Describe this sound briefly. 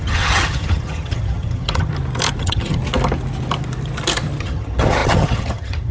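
Handling noise from a phone carried low against clothing and a bag.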